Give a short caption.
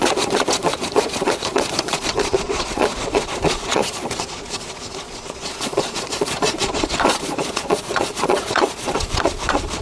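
Cloth scrubbing back and forth on a plastic display window, wet with acetone to strip black mask paint.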